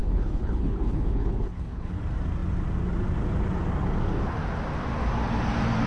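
Steady road rumble inside a Volkswagen van on the move, cut off abruptly about one and a half seconds in. Then roadside traffic noise beside a highway, with the rush of a passing vehicle swelling from about three and a half seconds in and peaking near the end.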